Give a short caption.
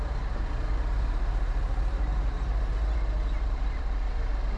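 New Holland backhoe loader's diesel engine running steadily under work, heard from inside the cab as a loud, continuous low rumble, with a few faint sharp ticks here and there.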